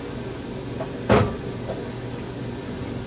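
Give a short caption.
Kitchen cupboard being opened and things on its shelves handled: a run of light clicks and knocks.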